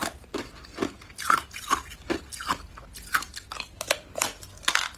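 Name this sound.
ice crunching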